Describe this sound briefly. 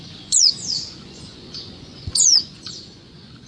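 Female white-eye (pleci) calling.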